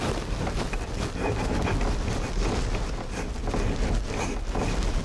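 Knife blade cutting and scraping away plastic, heard as faint scattered small scrapes and clicks.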